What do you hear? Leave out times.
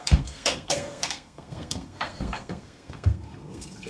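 A few sharp knocks and clatters.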